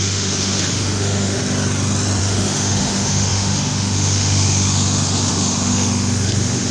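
A motor running steadily, giving an even low hum that holds one pitch throughout.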